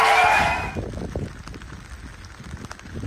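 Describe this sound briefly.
Wind buffeting the microphone in low, uneven rumbles.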